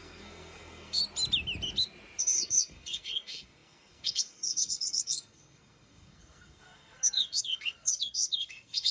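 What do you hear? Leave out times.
Yellow-cheeked tit calling.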